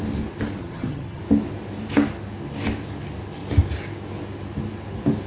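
Kitchen knife cutting through peeled raw potato and knocking on a plastic cutting board, about five separate sharp knocks at uneven intervals.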